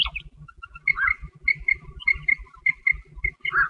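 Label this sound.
quail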